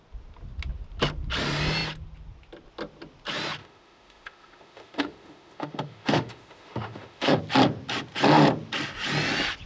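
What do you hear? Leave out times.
Power drill running in repeated short bursts.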